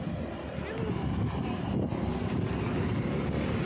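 Low rumble of street traffic, growing louder over the first couple of seconds, mixed with wind buffeting the phone's microphone.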